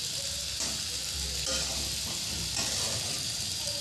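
Large river prawns sizzling steadily in hot mustard oil in a metal pan while a metal ladle stirs them. The ladle clacks against the pan three times, loudest about one and a half seconds in.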